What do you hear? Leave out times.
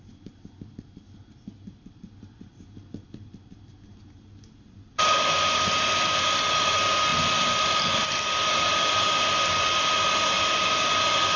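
Electric hand mixer running steadily at one speed with a steady whine.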